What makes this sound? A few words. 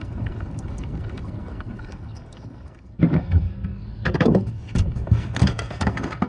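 kayak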